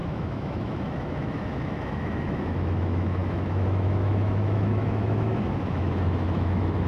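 Honda 160 cc single-cylinder motorcycle engine running under acceleration on a wet road, over steady wind and road noise. A steady low engine note comes in about a third of the way through and drops out briefly about three-quarters of the way in.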